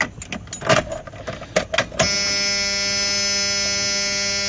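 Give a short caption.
Keys rattling and clicking in the ignition of a Dodge Cummins 12-valve diesel pickup.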